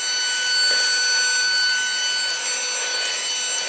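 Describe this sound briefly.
Greenote GCH01 cordless handheld vacuum's motor switching on and spinning up to a steady high whine.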